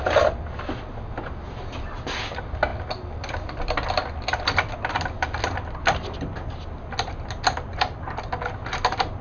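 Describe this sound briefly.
Woodworking clamps being set and tightened on a glued-up tabletop: irregular clicks and knocks of the quick-grip triggers and the clamp jaws against wood and the metal saw table.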